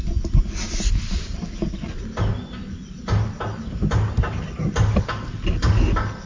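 Rustling, crackling and snapping of plant leaves and stalks being handled as a part is pulled off, with irregular low rumbling bursts.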